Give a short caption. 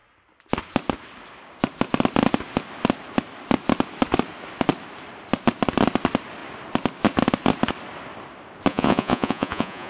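Senatore Fireworks aerial shells bursting in rapid volleys.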